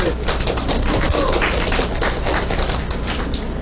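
A lecture-room pause filled with quick scattered clicks and small knocks, with faint murmuring voices from the audience.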